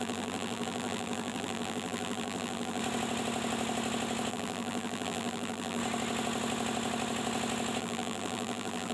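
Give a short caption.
Small stationary engine mounted on a wheeled cart, running steadily at constant speed.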